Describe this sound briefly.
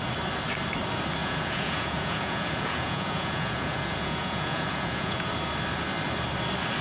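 Electric heat gun running.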